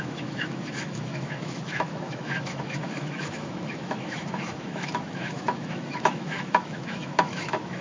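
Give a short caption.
Steady low hum of an aquarium's filter or pump.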